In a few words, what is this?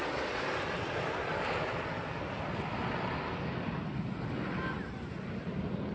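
jet aircraft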